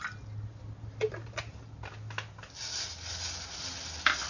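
Garlic cloves and ginger slices dropped one at a time into a stainless steel pot of water, a run of short light knocks. From about three seconds in, the water hisses steadily as it heats, with one sharp knock near the end.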